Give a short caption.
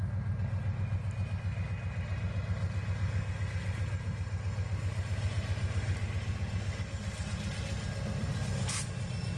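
Amtrak GE P42DC Genesis diesel locomotive passing close by.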